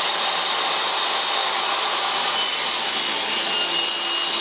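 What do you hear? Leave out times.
Table saw running and cutting a wooden board with a steady high whine.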